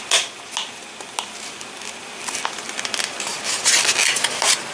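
Hard 3D-printed plastic clicking and scraping as a retaining ring is pressed into a face-mask housing to lock the filter pad in place. Several sharp single clicks are spread through, with a busier run of small clicks and rubbing from about three seconds in.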